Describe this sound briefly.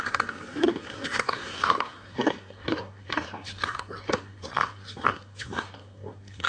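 Hard ice being bitten and chewed: a fast, irregular run of sharp cracks and crunches.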